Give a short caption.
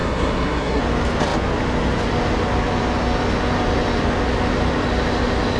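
Heavy-haul truck engine running with steady road noise as the multi-axle trailer rolls slowly.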